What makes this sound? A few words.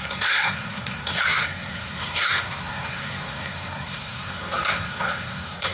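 stirring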